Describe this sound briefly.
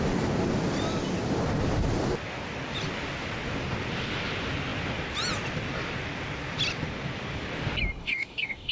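Northern lapwings calling again and again.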